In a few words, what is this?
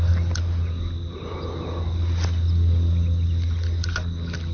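fishing reel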